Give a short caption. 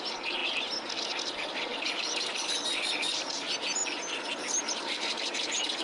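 Oriental reed warbler singing: a run of rapid repeated notes that goes on almost without a pause.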